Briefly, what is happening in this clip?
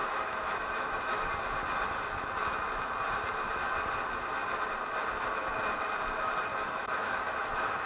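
Metal lathe starting up and running steadily, its spinning chuck and drive giving an even whine, while a countersink and drill bit work into a case-hardened steel ball.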